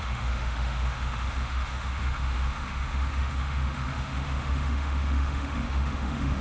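A steady low engine-like hum with an even hiss over it, the hiss from shrimp and mushrooms simmering in the pot.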